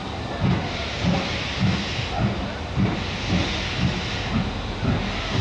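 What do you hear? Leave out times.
BR Standard Class 4MT 2-6-4 tank steam locomotive pulling away slowly with its train.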